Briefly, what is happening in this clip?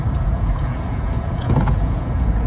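Steady low rumble of a vehicle, heard inside a van's cabin, with faint clicks of chewing.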